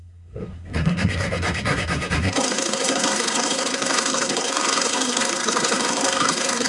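A hand file scraping across the edge of a 3D-printed plastic throat plate, filing it down to level a height difference between the two printed pieces. It starts with quick rasping strokes, runs on as a steady scraping and stops abruptly near the end.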